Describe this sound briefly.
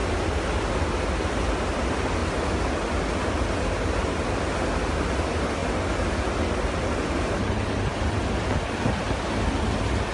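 Loud, steady rush of airflow and engine noise at the open rear cargo ramp of a military transport aircraft in flight.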